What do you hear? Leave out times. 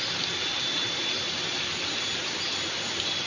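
Steady, even rushing of flowing river water, with a faint high steady tone over it.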